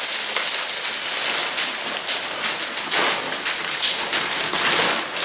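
Expanded clay pebbles (Hydroton) poured from a bag into a plastic grow pot: a dense, rattling hiss full of small clicks as the pebbles tumble onto one another.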